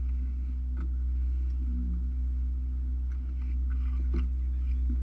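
Boat engine running steadily with a low drone under the deck, with a couple of short knocks about a second in and near the end.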